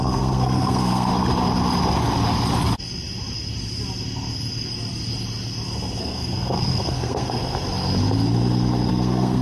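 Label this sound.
car engine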